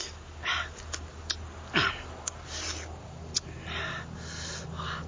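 Close-up eating sounds: langsat fruit peeled by hand and its flesh chewed and sucked with chili salt, a run of short wet smacks and sharp clicks over a low steady hum.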